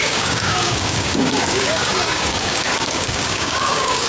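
Steady rain falling on leafy garden plants and wet ground, a dense patter of drops, with faint voices in the background.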